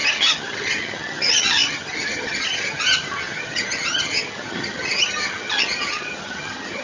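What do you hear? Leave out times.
Bird calls.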